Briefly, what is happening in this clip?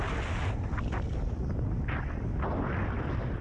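Wind buffeting the microphone of a camera carried on a moving road bicycle: a loud, steady rushing rumble.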